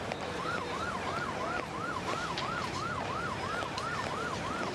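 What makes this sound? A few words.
siren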